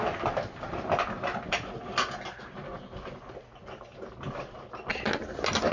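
Dogs eating dry kibble from stainless steel bowls: irregular crunching and clinking of kibble against the metal bowls. It gets louder and busier about five seconds in.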